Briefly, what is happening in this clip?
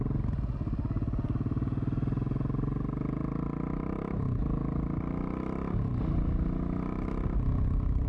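KTM 690 SMC R's single-cylinder engine running through a Leovince SBK aftermarket exhaust while riding, its revs rising and falling several times.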